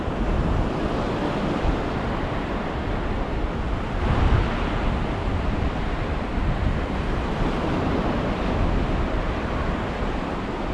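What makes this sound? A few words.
wind and surf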